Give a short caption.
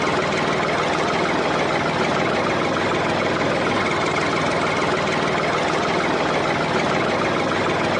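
Tractor engine running steadily.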